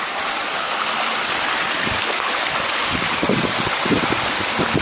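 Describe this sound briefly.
Water splashing down a small rock cascade into a pebbled stream.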